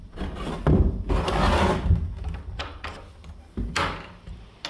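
Knocks and scraping on wood: several sharp knocks, the loudest about a second in and another near four seconds, with a longer rubbing scrape between them.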